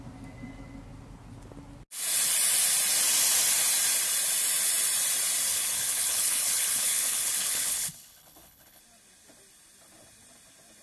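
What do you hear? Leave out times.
Hunslet saddle-tank steam locomotive NCB No. 49 standing with steam escaping.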